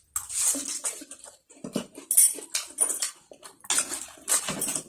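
Close-up eating sounds: instant noodles being slurped and chewed with wet mouth smacks and clicks in irregular bursts, with one sharp louder slurp or smack a little past halfway.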